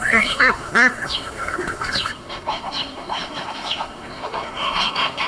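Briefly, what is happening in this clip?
Ducklings peeping in quick, high calls.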